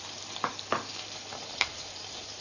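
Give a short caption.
A metal spoon stirring a thick sauce in a small bowl, clicking against the bowl a few separate times, over the steady sizzle of burger patties frying in a pan.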